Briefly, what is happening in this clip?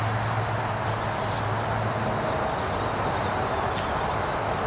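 A bandsaw sawmill's engine idling steadily.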